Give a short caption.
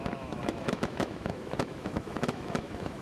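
Aerial fireworks display.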